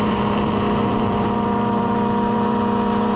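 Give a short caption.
Light aircraft's engine and propeller running steadily.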